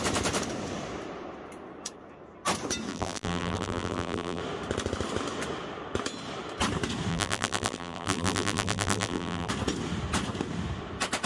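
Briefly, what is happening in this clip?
Long bursts of fully automatic gunfire, rapid evenly spaced shots with short lulls between bursts; the first stretch is an AK-47 firing on full auto.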